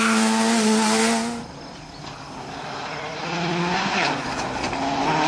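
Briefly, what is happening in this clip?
Rally car engines revving hard, their pitch climbing and dropping with the throttle and gear changes as the cars pass at speed.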